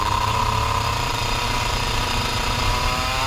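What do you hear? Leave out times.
KZ2 shifter kart's 125 cc two-stroke engine heard onboard, running steadily as the kart rolls away.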